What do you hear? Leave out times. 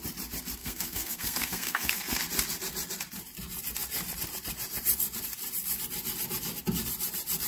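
A flat wooden stick scrubbed rapidly back and forth over the rust on a brake drum's face, a dense rasping scrape broken by a few short pauses.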